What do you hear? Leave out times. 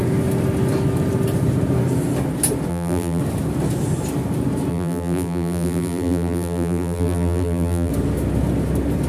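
Hino RK8 bus's diesel engine running steadily under way with road noise.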